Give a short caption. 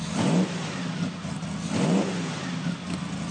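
Alfa Romeo 8C vintage racing car's straight-eight engine being driven hard.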